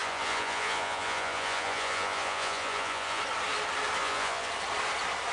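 T-25 tractor's two-cylinder air-cooled diesel running steadily under load, heard from inside the cab, together with the rattle of the PTO-driven Wirax 1.65 m rotary mower cutting hay.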